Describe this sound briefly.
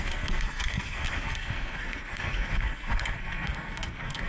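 A mountain bike rolling along a dirt trail covered in dry leaves, its tyres crunching and hissing through the leaves over a steady low rumble, with frequent small clicks and rattles.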